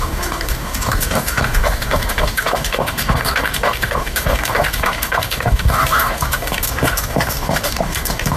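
A pug lapping a runny food from a bowl: a quick, uneven run of wet licking and slurping clicks, several a second.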